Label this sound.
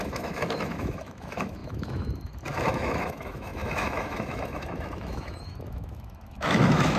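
toy car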